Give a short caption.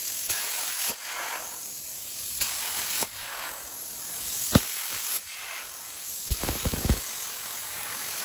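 CNC plasma cutter torch cutting steel plate: the steady hiss of the plasma arc and its compressed-air jet.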